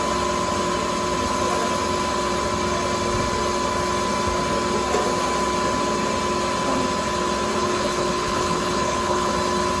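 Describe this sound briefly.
Metal lathe running steadily with its chuck spinning, a constant whine of several held tones, while a hand-fed tool takes a taper cut on the compound rest.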